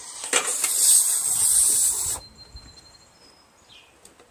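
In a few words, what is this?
hiss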